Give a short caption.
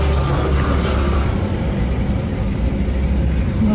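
Street traffic: a low engine rumble throughout.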